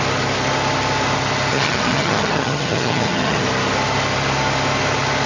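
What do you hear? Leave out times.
Volvo 240's B230F four-cylinder engine running at a high idle, the symptom of a faulty or dirty idle air control valve.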